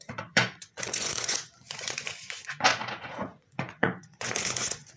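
Tarot cards being shuffled and handled: a series of short papery rustles, some with a sharp edge, at an uneven pace.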